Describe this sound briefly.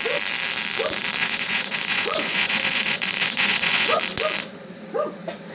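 Semi-automatic (MIG) welding arc on steel pipe, crackling and hissing in two runs.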